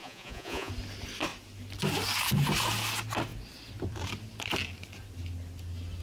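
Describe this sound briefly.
Paper rustling and sliding as booklets and brochures are handled and their pages flipped, with scattered light taps.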